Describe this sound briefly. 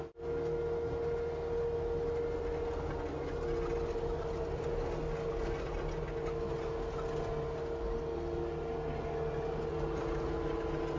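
Diesel engine of a tracked Cat compact machine working under load, with a steady high hydraulic whine over the engine.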